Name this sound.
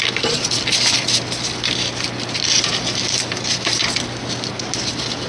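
glue dots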